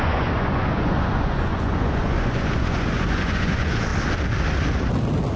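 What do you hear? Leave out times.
Steady rushing wind and road noise from a moving car, with the wind buffeting the microphone in a low rumble.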